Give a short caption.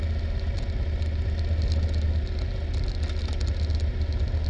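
Yamaha Super Ténéré's parallel-twin engine running at low revs as the motorcycle rolls slowly down a rough gravel track, a steady low rumble with small rattles and ticks from the bike over the stones.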